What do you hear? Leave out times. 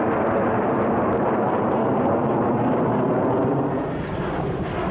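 Jet aircraft engine noise from a military jet passing.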